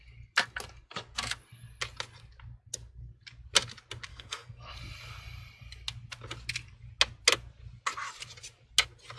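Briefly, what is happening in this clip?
Irregular clicks, taps and rattles of a precision screwdriver, small screws and plastic and metal parts being handled as the bare chassis of an all-in-one computer is taken apart.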